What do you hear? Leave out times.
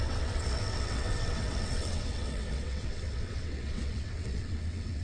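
Train passing over a level crossing: a loud, steady low rumble of wheels running on the rails, with faint high steady tones above it.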